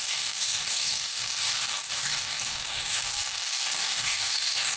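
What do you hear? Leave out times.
Marinated chicken pieces deep-frying in hot oil in a kadhai: a steady, dense sizzle as the pieces are added one at a time.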